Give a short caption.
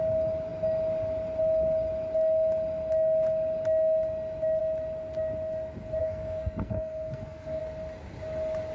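Train rolling past a level crossing while the crossing's warning signal sounds one steady high tone, over the rumble of the train running.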